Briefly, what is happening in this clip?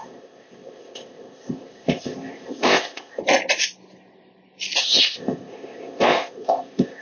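Kitchen handling noises while overripe bananas are peeled over a plastic mixing bowl: a dozen or so short clicks, light knocks and brief rustles.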